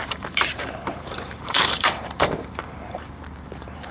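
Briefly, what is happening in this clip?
Footsteps crunching on gravel.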